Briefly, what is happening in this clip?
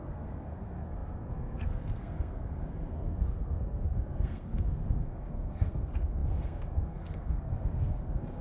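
Wind buffeting the microphone in a low, uneven rumble, with scattered faint clicks and scuffs of shoes shifting on gravel.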